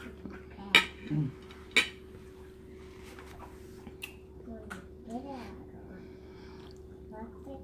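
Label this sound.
fork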